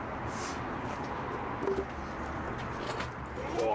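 Steady outdoor urban background noise with a low rumble, like nearby road traffic, with a brief voice about halfway through and a man saying 'ooh' at the end.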